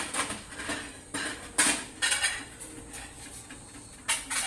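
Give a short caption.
Kitchenware clinking and clattering.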